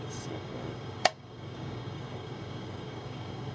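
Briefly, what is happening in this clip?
Steady hum of the space station's cabin ventilation fans and equipment.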